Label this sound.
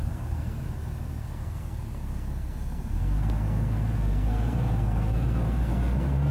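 tractor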